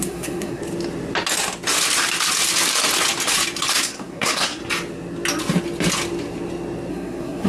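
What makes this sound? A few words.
aluminum foil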